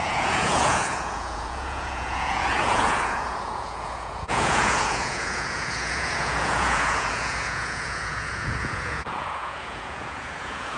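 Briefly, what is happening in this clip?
Highway traffic.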